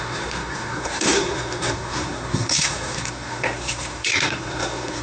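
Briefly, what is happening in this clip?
Wooden strips and bar clamps being handled against a clamped plywood panel on a workbench.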